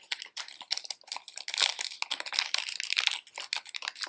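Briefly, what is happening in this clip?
A thin clear plastic bag crinkling as it is handled and opened by hand.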